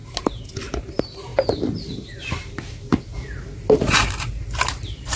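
Small birds chirping in short falling calls, over sharp taps and clicks of a spoon and hands at a steel bowl as salt is spooned onto fish. The loudest tap comes about four seconds in.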